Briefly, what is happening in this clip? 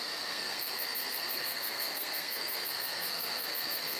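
Night insects chirping steadily, crickets or bush crickets.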